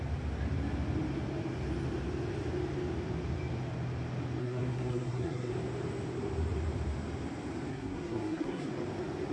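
Steady low drone of electric trains at a station platform, a constant hum with a wash of station background noise.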